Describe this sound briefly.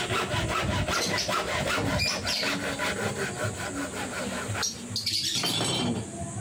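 Hand saw cutting through water pipe for a faucet repair, with quick, even back-and-forth strokes.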